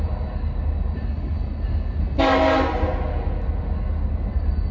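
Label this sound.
freight train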